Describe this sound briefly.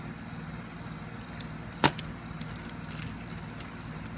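Hard plastic pacifiers clacking as they are handled and set down.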